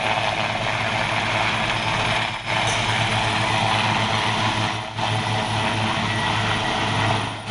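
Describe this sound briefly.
South African Air Force Oryx transport helicopter running close by as it flies in low and settles into a hover for fast-roping.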